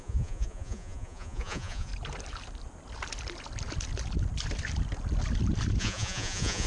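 Wind buffeting the microphone, with splashing, dripping and scattered knocks as a landing net is lifted out of the water; the wind rumble grows louder near the end.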